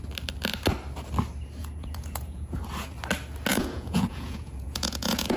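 Flathead screwdriver prying staples out of a plywood seat base and working upholstery fabric loose: irregular sharp snaps and scrapes with some tearing, the loudest around three and a half and five seconds in.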